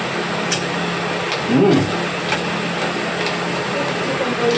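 Light ticks of a utensil against a bowl as food is eaten, with a short hummed 'mm' about two seconds in, over a steady low background hum.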